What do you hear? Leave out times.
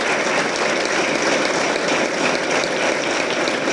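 Audience applauding: a steady, dense clapping of many hands.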